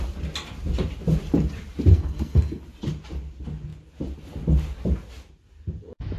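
Quick footsteps thudding on a staircase, about two or three heavy steps a second, dying away near the end.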